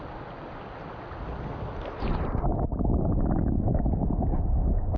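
Rushing water of a fast, riffled stream. About two seconds in the camera goes under the water and the sound turns to a loud, muffled low rumble of the current heard underwater, which cuts off suddenly near the end.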